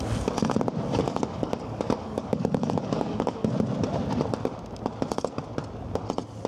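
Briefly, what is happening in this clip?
Small-arms blank gunfire in a mock battle.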